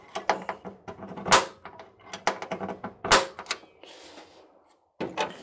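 Sharp metal-on-metal clicks from a hand center punch being set into the center of a spot weld on a steel floor pan. There are three loud snaps about two seconds apart, with lighter taps and scrapes between them.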